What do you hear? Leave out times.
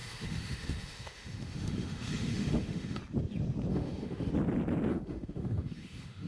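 Radio-controlled cars running on asphalt, their motors whining and gliding up and down in pitch as they speed up, slow and pass.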